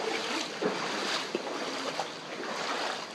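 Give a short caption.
Muddy floodwater running and sloshing through a flooded street after a cloudburst, with frequent irregular splashes.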